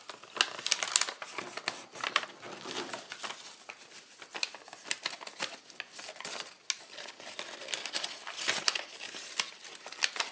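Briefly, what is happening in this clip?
Kraft paper and paperboard rustling and crinkling as they are folded and creased by hand, with many small, irregular crackles and taps.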